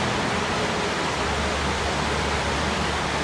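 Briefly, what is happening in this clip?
Wallace Falls rushing down its cliff: a steady, unbroken noise of falling water.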